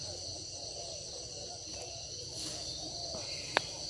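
Steady high-pitched chorus of field insects, typical of crickets, with a single sharp click near the end.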